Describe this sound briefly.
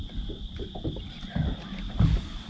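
Gusty wind rumbling on the microphone and water slapping against a bass boat's hull, with scattered knocks and clunks as the angler moves about handling gear on the deck.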